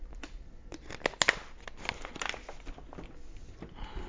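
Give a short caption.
Packaging of a boxed plastic miniatures kit being torn open and crinkled by hand.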